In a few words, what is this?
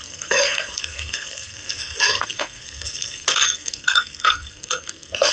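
frying rice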